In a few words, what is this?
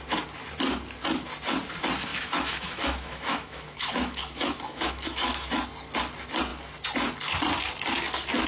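ice chewing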